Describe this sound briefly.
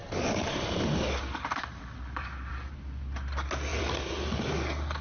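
Skateboard sounds: sharp clacks of the board popping and landing on concrete and a metal flat rail.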